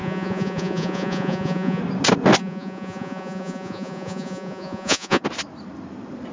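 Plastic cat toy clicking and knocking as the cat bats the ball on its wire track. There are two sharp clicks close together about two seconds in, then a quick cluster of clicks around five seconds in, over a steady low background rumble.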